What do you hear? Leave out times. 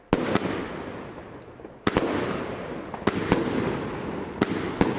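GAOO Memories fireworks battery firing salute (Salut) shots.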